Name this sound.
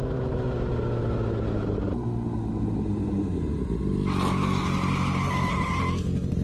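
motorcycle engine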